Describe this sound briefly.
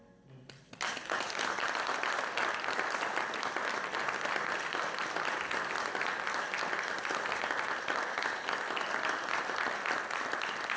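Audience applauding.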